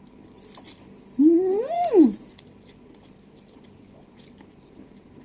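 A single drawn-out vocal sound about a second in, rising in pitch and then falling away. Otherwise faint chewing and slurping clicks from eating noodles by hand.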